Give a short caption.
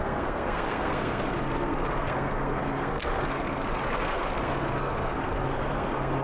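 Steady rushing noise of a flowing river.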